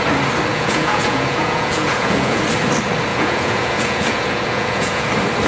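Steady mechanical noise of an automatic woven-bag cutting and sewing machine running, with a faint steady hum and scattered light clicks.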